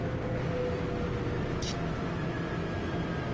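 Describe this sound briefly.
Cabin noise of a moving AREX airport-line commuter train.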